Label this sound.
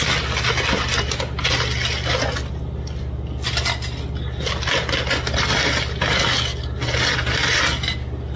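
chip bag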